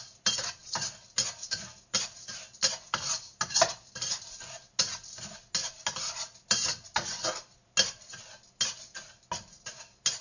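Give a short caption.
Metal wok spatula scraping and stirring sugar and oil around a wok, melting the sugar over a low flame.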